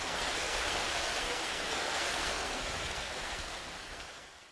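Water rushing in the wash of a motor yacht under way: a steady noisy rush with a low rumble underneath, fading out over the last half second.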